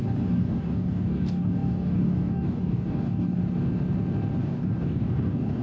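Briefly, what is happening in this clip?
Airbus A350-900 cabin noise during the climb after takeoff: a steady low drone from the Rolls-Royce Trent XWB engines and the airflow.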